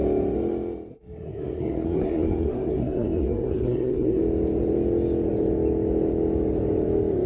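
Electric motor and gearbox of an RC scale crawler truck whining steadily as it drives, with small shifts in pitch. The sound dips to near silence for a moment about half a second in, then comes back.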